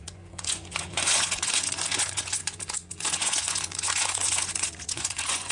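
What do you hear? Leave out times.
A small clear plastic bag of LEGO pieces being crinkled and worked open by hand.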